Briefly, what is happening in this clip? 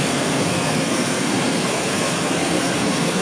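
Steady roar of a 7-ton-class liquid-propellant rocket engine for the third stage of Korea's launch vehicle, firing continuously during a long-duration static test.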